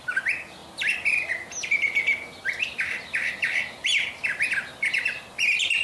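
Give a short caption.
Curve-billed thrasher singing: three long bouts of rapid, varied phrases.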